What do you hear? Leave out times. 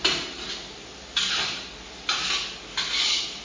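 Metal ladle scraping and clanking against a wok while stir-frying, in irregular strokes.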